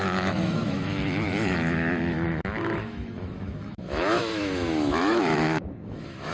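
Motocross bike engines revving hard, their pitch climbing and dropping again and again as the riders open and close the throttle and shift through the gears. The sound changes abruptly several times as one bike's pass is cut to the next.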